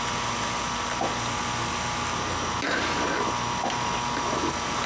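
Homemade static grass applicator held and shaken over wet glue: a faint steady electrical hum with scattered light clicks and taps, one louder tap about three seconds in.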